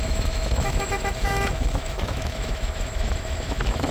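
A quick series of three short horn toots about a second in, over steady low wind and road rumble.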